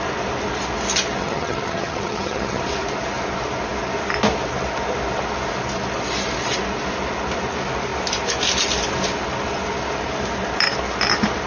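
Sauce simmering around chicken and shimeji mushrooms in a stainless pot: a steady hiss with a low hum underneath, broken by scattered pops and spits. The sharpest pop comes about three and a half seconds in, and a few come in quick clusters near the end.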